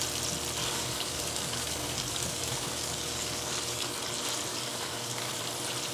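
Salmon pieces and green onions sizzling steadily in soy sauce and oil in a nonstick frying pan, with faint ticks of a spatula stirring them around.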